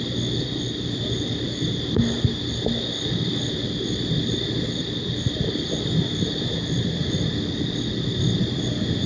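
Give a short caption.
A steady, high-pitched chorus of night insects, with a faint pulsing at the top, over a low rumble.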